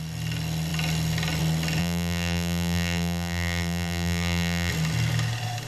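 Lathe motor humming steadily as a turning tool cuts a spinning cast epoxy-resin lampshade, peeling off long ribbon shavings. The rough cutting sound comes in about half a second in and eases off near the end.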